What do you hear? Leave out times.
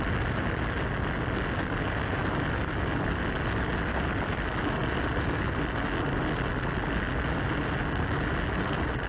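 Steady rush of wind and road noise over the microphone of a camera riding on a racing bicycle at speed.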